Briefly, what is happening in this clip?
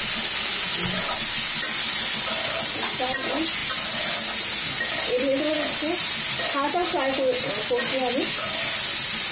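Mixed vegetables (potato, carrot, cauliflower) frying in oil and ghee in a steel karai, a steady loud sizzling hiss, while a metal spatula stirs and turns them in the pan with occasional scrapes against the steel.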